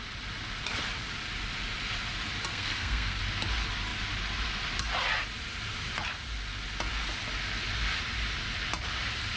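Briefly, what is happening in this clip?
Diced meat and carrots for bopis sizzling in a large metal wok while a metal spatula stirs them, with irregular clicks and short scrapes of the spatula against the pan.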